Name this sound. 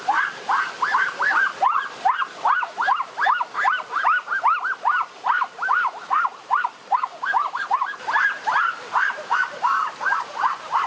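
bird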